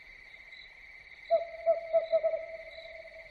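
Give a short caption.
Owl hooting.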